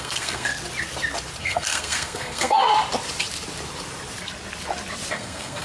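Chickens clucking, with short calls about half a second in and a louder call about two and a half seconds in, among small scattered clicks.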